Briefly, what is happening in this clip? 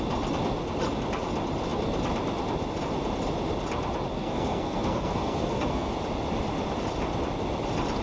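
Solar race car driving at speed, heard from inside its cockpit: a steady, loud rumble of tyres on the track with light rattling from the body.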